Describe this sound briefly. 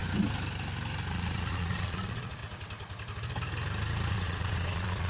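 Powertrac tractor's diesel engine running steadily under load as it drives a rear rotary tiller through a flooded paddy field.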